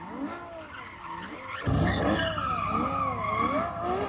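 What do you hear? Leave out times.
Ferrari 812 Superfast's V12 doing donuts: engine revs swing up and down again and again while the rear tyres squeal steadily as they spin and slide.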